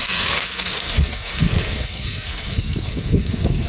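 Half chicken and corn sizzling on a hot barbecue grill: a steady hiss, with irregular low rumbling underneath.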